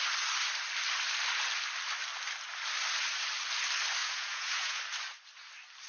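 Loud, steady rush of water from the film's soundtrack, dropping off sharply about five seconds in to a faint trickle.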